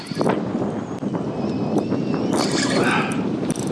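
Wind buffeting the microphone and choppy water slapping against a kayak while a hooked redfish is fought beside the boat, with scattered knocks and a louder burst of noise about two and a half seconds in.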